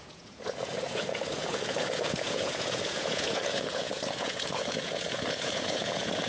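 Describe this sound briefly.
Stainless steel Kelly Kettle at the boil over a twig fire: water bubbling hard inside, with many crackles and pops from the fire burning in its chimney.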